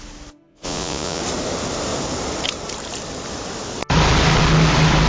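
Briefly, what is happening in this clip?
Rushing wind and water noise on a boat.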